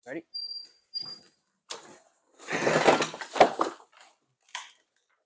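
Two men straining and grunting as they lift a stripped vehicle chassis and tip it up on end, with metal creaking and scraping and a sharp knock as the frame comes down on its end about three and a half seconds in.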